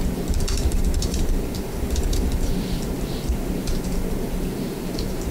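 Computer keyboard typing: faint, irregular key clicks.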